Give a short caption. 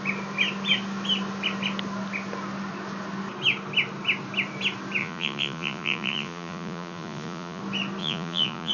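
Ducklings peeping: quick runs of short, high peeps in several bouts, over a steady low hum.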